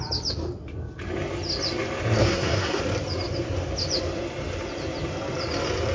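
Singer 319W sewing machine running under power with its hand wheel declutched, driving the bobbin winder to fill a bobbin with thread; it starts about half a second in and then runs steadily with a faint hum. Short bird chirps repeat over it.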